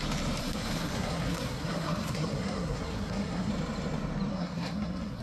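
A vehicle engine running steadily, a low, even hum that eases off a little near the end.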